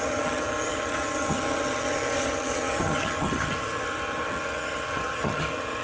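Luminess airbrush make-up compressor running with a steady electric hum, with a few faint taps in the middle and later on.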